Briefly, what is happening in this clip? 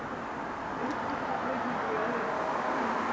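Urban street ambience: steady traffic noise with indistinct voices, slowly getting quieter.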